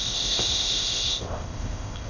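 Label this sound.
vape pod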